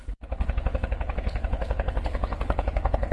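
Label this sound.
engine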